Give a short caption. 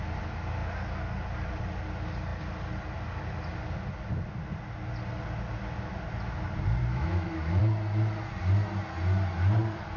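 Car engine running steadily through its exhaust.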